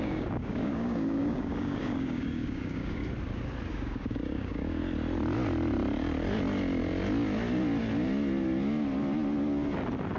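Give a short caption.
Motocross bike engines running on the track, their pitch wavering up and down as the throttle is opened and closed.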